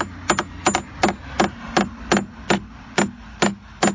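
Claw hammer tapping steadily on the fiberglass transom of a 1985 Grady-White boat, about three light strikes a second, sounding it out for voids. This is the spot suspected of rot, which the owner thinks could be a problem.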